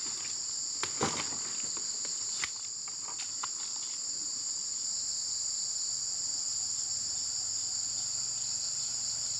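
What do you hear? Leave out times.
Steady, loud high-pitched chorus of insects in the streamside vegetation.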